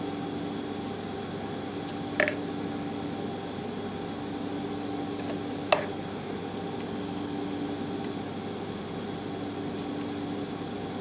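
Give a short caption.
Steady mechanical hum.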